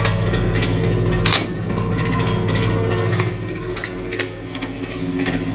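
Classic 4x4 fire truck's engine running as the truck drives along, with a single sharp knock about one and a half seconds in. The engine note falls away somewhat about three and a half seconds in.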